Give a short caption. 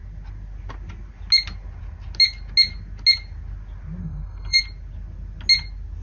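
Pyronix alarm keypad beeping at each key press as zone settings are keyed in.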